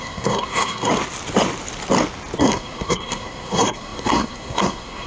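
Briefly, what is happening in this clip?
Metal detector giving two short, low-pitched beeps.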